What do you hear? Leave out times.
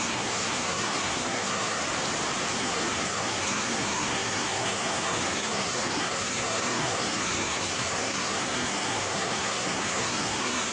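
Rain falling steadily on the leaves and branches of dense forest vegetation: a loud, even hiss without breaks.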